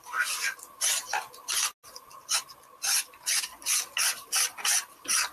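Metal lens rings being screwed onto the front filter thread of a camera lens by hand. The threads give a run of short rasping scrapes, about three a second, with a brief pause a little over one and a half seconds in.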